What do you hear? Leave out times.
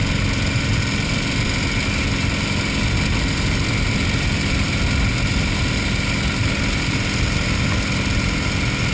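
1931 Indian 101 Scout's flathead V-twin engine running steadily in third, its top gear, as the motorcycle cruises along the road.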